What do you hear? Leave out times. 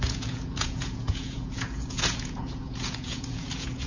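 Crumbly scone dough being pressed and patted together by hands in plastic gloves on parchment paper: scattered rustling and crinkling of the paper and gloves, with a few sharper scrapes and taps, over a steady low hum.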